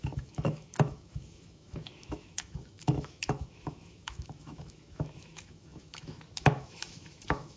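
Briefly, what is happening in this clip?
Stone pestle (tejolote) pounding and grinding roasted tomatoes and serrano chiles in a volcanic-stone molcajete.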